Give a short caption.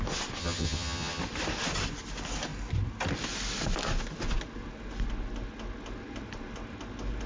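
Cardboard packaging being handled: an outer retail box opened and a plain cardboard inner box slid out, with irregular rustling, scraping and sharp knocks of card against card.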